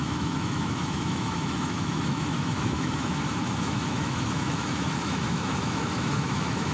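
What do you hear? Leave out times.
Maxxi Bimo 102 rice combine harvester running steadily under load as it cuts and threshes standing rice, its engine hum and machinery noise continuous.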